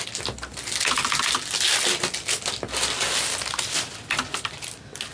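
Crinkling and rustling of trading-card pack wrappers being handled, with irregular small crackles and clicks.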